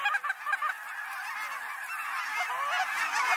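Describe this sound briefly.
A large flock of geese honking and calling at once in a dense, continuous chorus.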